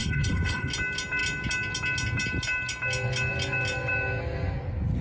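Railroad grade-crossing warning bell ringing about three strikes a second, stopping about four seconds in as the gates rest down. Over its last second or so, a distant locomotive horn sounds faintly as a low chord.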